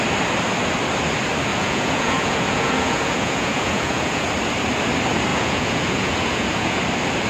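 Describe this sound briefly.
Steady rushing of a large waterfall in monsoon spate, a loud, even noise of falling water.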